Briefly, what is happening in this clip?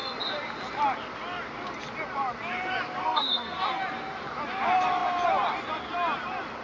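Indistinct chatter and calls from a group of football players and coaches, several voices overlapping.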